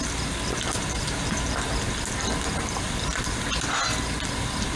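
Bacon frying on a cast iron griddle: a faint sizzle with a few scattered small pops and crackles.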